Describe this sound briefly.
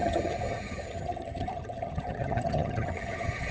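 Underwater water noise with the crackling, gurgling bubble stream of scuba divers' exhaled air, rising and easing.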